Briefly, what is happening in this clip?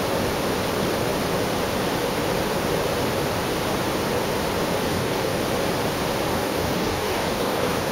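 Steady faint hiss of the recording's background noise, with no distinct sounds.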